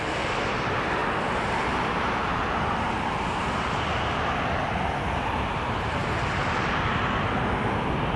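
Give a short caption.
Boeing 737-900ER's CFM56-7B turbofan engines at takeoff thrust: a loud, continuous jet roar as the airliner rolls, lifts off and climbs away.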